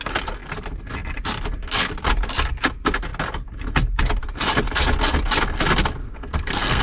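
Hand ratchet clicking in several quick runs of rapid clicks as it loosens an 8 mm bolt.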